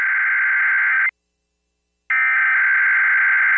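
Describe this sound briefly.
Emergency Alert System weekly test data bursts broadcast over FM radio.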